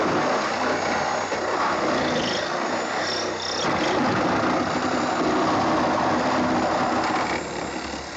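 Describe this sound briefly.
Corded reciprocating saw cutting into a car's rear body sheet metal, running steadily.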